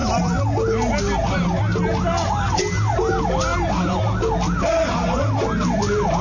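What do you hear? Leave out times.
Vehicle siren yelping.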